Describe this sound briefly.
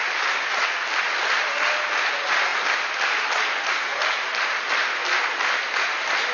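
Audience applauding.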